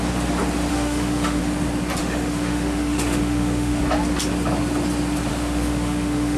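A fishing party boat's machinery running with a steady hum: a low drone with one constant tone. A few light clicks and knocks from gear on deck sound over it.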